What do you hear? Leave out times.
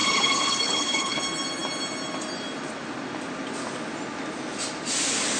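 Siemens Inspiro metro train braking to a stop at the platform.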